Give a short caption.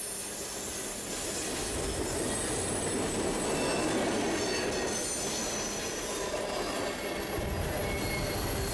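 Long CN freight train rolling past, its railcar wheels squealing over a steady rumble and clatter.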